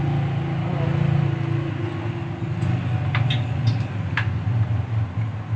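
A steady low mechanical hum, engine-like, with a few sharp clicks about halfway through.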